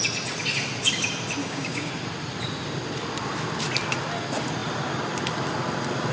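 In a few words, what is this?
animal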